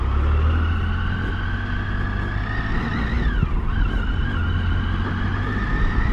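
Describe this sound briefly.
Triumph Tiger 800's three-cylinder engine running steadily at low speed.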